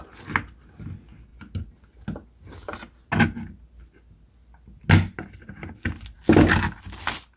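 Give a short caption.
Handling noises from a model locomotive being worked on over paper: scattered clicks and knocks of the plastic and metal body and parts.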